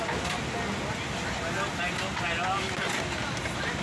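Airliner cabin during boarding: a steady low hum of cabin air under distant passenger chatter, with a few sharp knocks and clicks from bags going into overhead bins.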